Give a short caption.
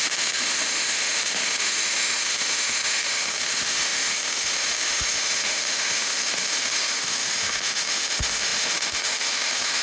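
Flux-core MIG welding arc from a YesWelder MIG-205DS Pro, laying a continuous bead on 1/8-inch steel plate with 0.030 flux-core wire.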